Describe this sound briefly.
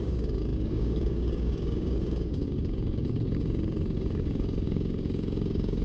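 Loud steady drone of a paraglider flying low and fast over a field, heavy in the low end.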